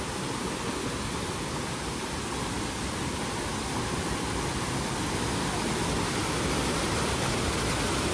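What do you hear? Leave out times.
Waterfall pouring into its plunge pool.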